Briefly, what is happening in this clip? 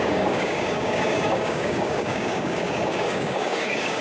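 Container freight train's flat wagons rolling past close by, a loud, steady noise of wheels running on the rails.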